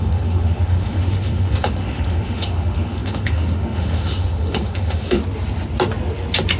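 Close-miked eating of macaroni: scattered sharp, wet clicks of chewing and of a metal fork scooping pasta from a steel plate, a couple of them louder in the second half.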